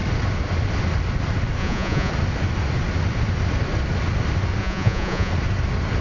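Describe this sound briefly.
Wind rushing over the onboard microphone of a Multiplex Easystar RC plane in flight, with the faint steady whine of its electric pusher motor underneath.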